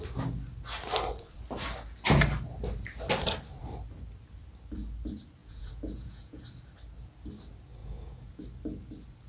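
Marker pen writing on a whiteboard in many short, faint strokes from about four and a half seconds in. Before that, a few louder rubs and knocks, the loudest about two seconds in.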